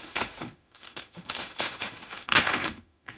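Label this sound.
plastic packaging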